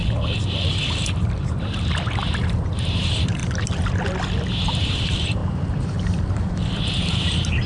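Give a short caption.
Steady low wind noise on the microphone.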